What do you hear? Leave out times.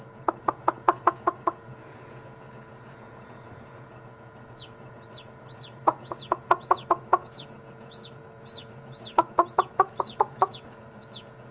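A newly hatched chick peeping inside an incubator.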